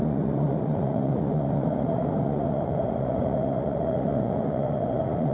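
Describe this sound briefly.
Steady rumble and whir of an AS-14 metro train running between stations, heard from inside the car, with a faint steady whine over the rumble.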